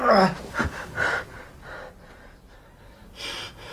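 A hurt man gasping in pain. A loud pained gasp falls in pitch at the start, two shorter sharp breaths follow about a second in, and there is a heavier breath near the end.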